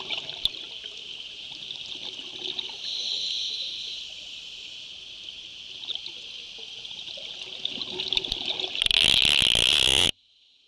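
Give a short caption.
Underwater scuba ambience.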